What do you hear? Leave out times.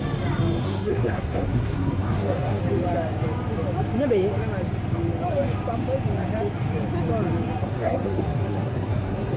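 Busy open-air market ambience: many overlapping background voices and chatter over a steady low rumble of road traffic and engines.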